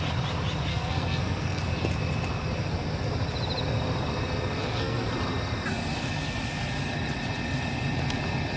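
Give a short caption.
Outdoor rural ambience: a steady low rumble throughout, with faint high chirps now and then.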